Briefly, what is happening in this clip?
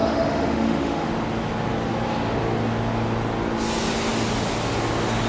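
New York subway N train standing at an underground station platform, humming steadily.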